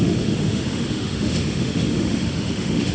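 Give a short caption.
Thunder rolling and rumbling in long waves over steady rain during a thunderstorm.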